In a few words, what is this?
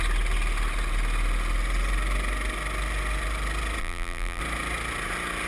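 kart engine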